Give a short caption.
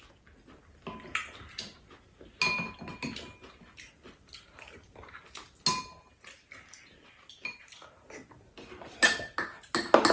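People eating at a table: chewing, with spoons and chopsticks clicking and scraping against bowls and a frying pan in irregular taps, a few of them short ringing clinks.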